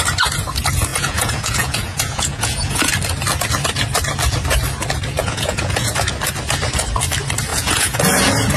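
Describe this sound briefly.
Golden snub-nosed monkey chewing fruit close up: a dense, irregular run of small wet crunching clicks.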